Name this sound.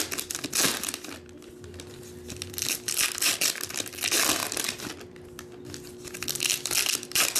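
foil wrapper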